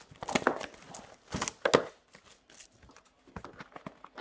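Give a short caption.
A trading card box being handled and opened by hand.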